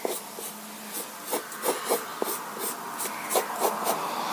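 Pencil drawing on a sheet of paper: a run of short, irregular scratching strokes.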